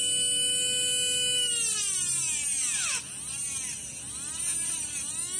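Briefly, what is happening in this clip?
A Tamiya Hyper-Dash mini 4WD motor spinning a propeller-shaft gear, whining at a steady pitch.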